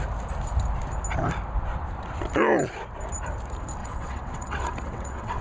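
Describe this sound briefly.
An English Pointer and a Cocker Spaniel playing on grass, with small scuffling clicks over a steady low rumble.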